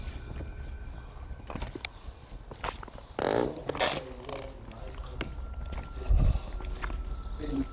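Footsteps and scuffs over burnt debris, with scattered small clicks and crunches. A short, rough burst comes about three and a half seconds in, and a heavy low thump, the loudest sound, a little after six seconds.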